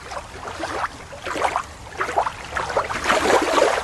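Sea water splashing and rushing in irregular washes, several a second, with no steady tone.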